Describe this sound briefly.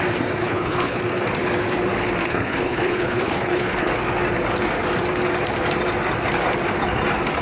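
Bouillon-cube paper-wrapping machine running: a steady, rapid mechanical clatter made of many fine clicks.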